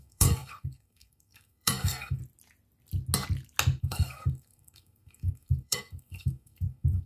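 Metal spoon stirring cubed raw beef in a soy-sauce marinade in a ceramic bowl. The spoon scrapes and clinks against the bowl in irregular strokes with short pauses, over wet sounds of the meat being turned.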